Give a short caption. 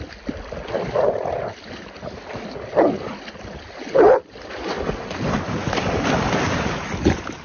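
Golden retrievers splashing through shallow lake water as they wade and swim.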